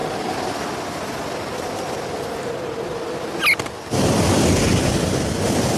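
Steady rushing wind with a short high bird chirp about three and a half seconds in. Just after the chirp the wind suddenly grows much louder and deeper, like a strong gust.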